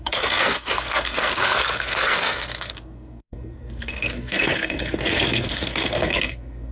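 Tumbled stones and raw crystal pieces clattering and clinking against each other as a plastic scoop digs into a bin of them, in two long rattling bursts. The second burst is the scoop's load being tipped out into a bowl.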